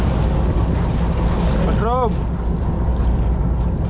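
A fishing boat's engine running steadily under a haze of water and wind noise, with one short high-pitched shout about two seconds in.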